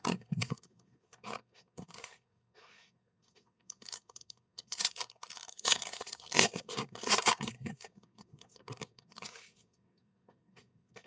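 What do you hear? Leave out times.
Foil trading-card pack wrappers (2019 Panini Contenders) being torn open and crinkled by hand, in three bursts of crackling, with quieter clicks of cards being handled in between.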